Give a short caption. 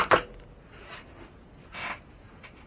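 Parts and tools being handled and set down on a workbench during disassembly of an RC truck: a scattered run of clicks and knocks.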